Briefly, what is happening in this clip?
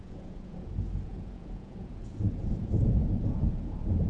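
Thunder rolling and rumbling in several uneven swells during a violent thunderstorm.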